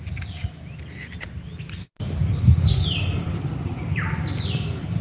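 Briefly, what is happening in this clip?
Wild birds calling.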